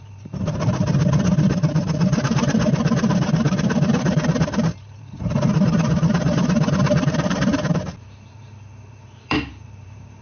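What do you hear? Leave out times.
Band saw cutting kerfs into a wooden board, in three passes with short pauses.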